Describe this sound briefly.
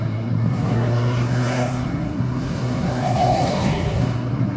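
FPV drone's brushless motors whining, the pitch rising and falling as the throttle changes, over a steady low hum.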